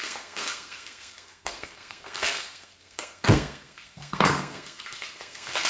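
A white shipping bag being slit with a kitchen knife and torn open by hand, crinkling and tearing in a string of short rustles, with a loud knock on the wooden tabletop about three and a half seconds in.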